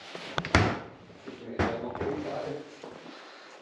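Changing-room locker doors being unlocked with their keys and opened: a sharp knock about a second in, the loudest, another just under a second and a half later, and a third near the end.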